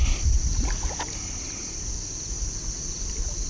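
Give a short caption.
Wind rumbling on the microphone over a steady high-pitched hiss.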